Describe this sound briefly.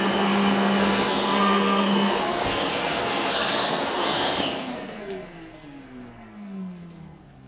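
Router and shop vacuum running together while the router cuts a fin-box slot in a surfboard.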